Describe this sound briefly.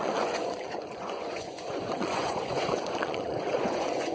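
Shallow floodwater sloshing and trickling in grass, stirred by people wading ankle-deep, as a continuous irregular splashing.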